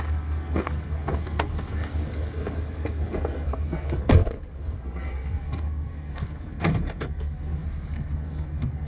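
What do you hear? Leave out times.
Pickup truck engine idling.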